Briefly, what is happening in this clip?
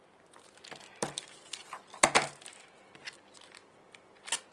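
Metallic foil washi tape being handled and pressed onto a paper planner page: scattered crinkling and tearing noises with sharp clicks.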